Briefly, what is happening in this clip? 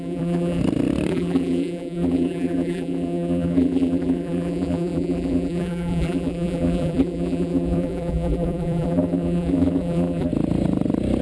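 KTM 690's single-cylinder four-stroke engine under hard riding on a dirt track, heard close up from the bike, its revs easing and picking up again several times.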